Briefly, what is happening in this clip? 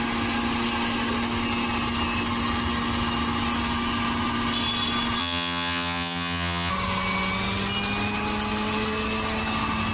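Electric juice extractor running steadily with a motor hum while aloe vera gel is juiced.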